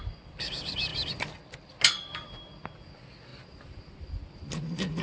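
Cats scuffling over a fish they have pulled off a pole and are dragging across concrete: scattered knocks and clicks, a short high-pitched squeal about half a second in, and a low rumbling sound near the end. A faint steady high tone runs underneath.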